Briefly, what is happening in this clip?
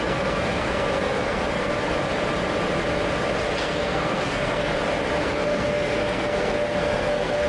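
Gas-fired crucible furnace running flat out, a steady loud roar of the burner flame with a steady tone over it.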